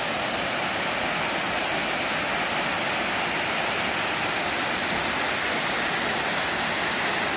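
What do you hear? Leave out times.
A waterfall.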